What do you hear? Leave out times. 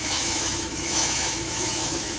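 Manual chain hoist being hauled by its hand chain to lift an engine block.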